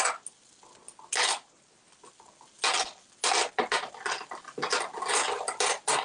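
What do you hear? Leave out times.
Toy coins clinking and rattling in a plastic cash tray as an African grey parrot picks through them with its beak, in irregular bursts separated by short pauses.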